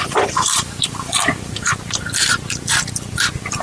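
Cheez-It crackers being chewed: a faint, irregular run of dry, crisp crunches.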